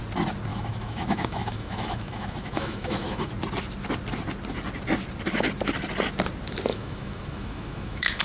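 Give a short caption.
Montblanc JFK fountain pen nib scratching across notebook paper as a line of text is written out in short strokes with small pauses.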